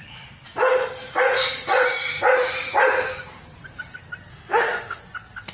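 A dog barking: five barks about half a second apart, then one more a little later.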